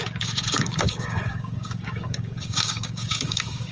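Scattered sharp splashes and clicks as a string of fish on a multi-hook jigging line is hauled up out of the water. A steady low machine hum runs underneath.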